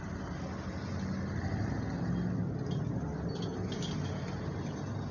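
A motor vehicle's engine running with a low steady hum, growing louder about a second in.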